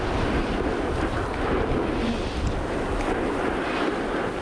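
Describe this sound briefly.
Loud wind buffeting the microphone over a steady rushing rumble, as a board slides fast down the loose volcanic gravel slope of a volcano.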